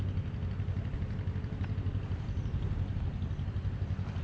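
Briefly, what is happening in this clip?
Mooney M20J single-engine piston plane on approach, its engine and propeller a steady low drone.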